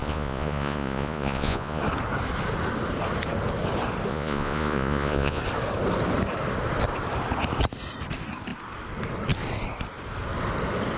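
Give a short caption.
Whitewater rapids rushing and splashing around an inflatable kayak, a loud, continuous churning of water.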